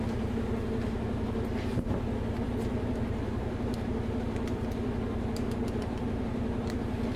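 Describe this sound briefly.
Washing machine running with a steady hum, with a few light clicks over it.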